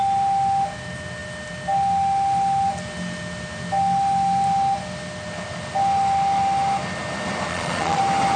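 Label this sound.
level crossing alarm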